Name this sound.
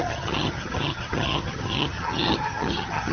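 dog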